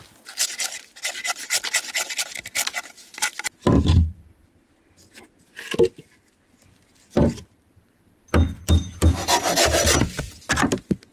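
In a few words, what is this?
hand saw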